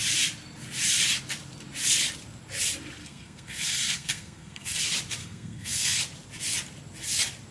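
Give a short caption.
Soft grass broom sweeping across a wet concrete floor in about ten short swishing strokes.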